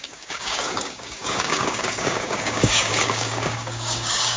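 Rustling and handling noise close to the microphone as yarn skeins in a plastic bag are moved about, with a few small clicks. A low steady hum joins about three seconds in.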